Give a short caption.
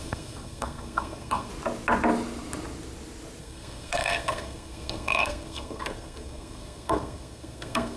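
Irregular small metal clicks and ticks from a hex driver and the bolts and grub screws of a DRO display-arm bracket being fitted and tightened against the lathe's sheet-metal tray.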